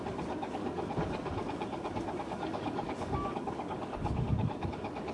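Distant 15-inch-gauge steam locomotive of the Romney, Hythe and Dymchurch Railway running steadily with its train, heard from high above. Wind rumbles on the microphone in gusts about four seconds in.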